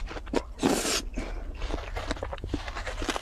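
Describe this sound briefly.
Close-up crunching and chewing of juicy watermelon, with a metal spoon scooping into the flesh of a halved melon: a dense wet crackle throughout and louder crunches at several points. A steady low hum lies underneath.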